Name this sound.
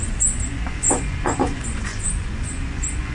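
chirping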